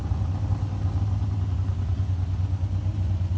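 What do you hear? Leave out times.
A car engine idling with a steady, quickly pulsing low rumble.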